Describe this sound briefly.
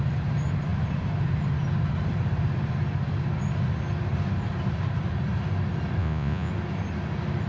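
Loaded coal hopper cars rolling slowly past on an upgrade: a steady rumble of steel wheels on rail.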